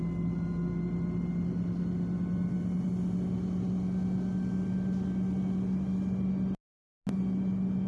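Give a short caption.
Preserved bus's diesel engine pulling along at speed, heard from inside the bus.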